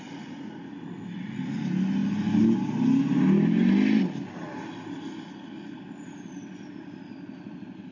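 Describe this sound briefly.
Duramax 6.6 L V8 turbodiesel in a pickup revved hard while standing still, through a large single exhaust pipe: three bursts of repeated revs, rising and falling, the first the longest, with a thin high whistle that falls in pitch.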